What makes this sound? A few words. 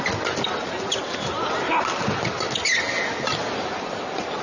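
badminton rally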